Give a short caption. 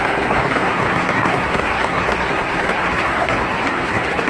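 Large theatre audience applauding: dense, steady clapping from many hands.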